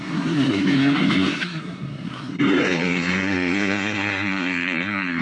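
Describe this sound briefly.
Dirt bike engines revving and running, their pitch rising and falling, in a string of short clips cut together.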